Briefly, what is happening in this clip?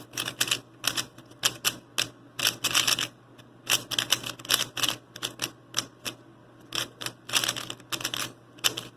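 A cheap stickerless 3x3 puzzle cube, dry out of the box, being turned fast in a solve: quick flurries of plastic clicks and clacks from the layers turning, broken by short pauses.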